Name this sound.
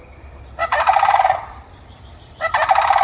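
sandhill crane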